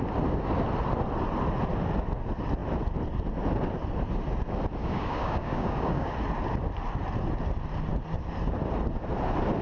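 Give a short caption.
Wind buffeting the microphone of a chest-mounted GoPro Hero 3 on a moving bicycle: a steady loud rush with a deep rumble.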